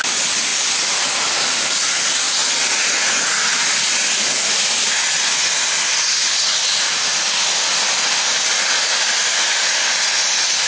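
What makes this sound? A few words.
steam locomotive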